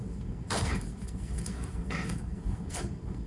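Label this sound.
washi tape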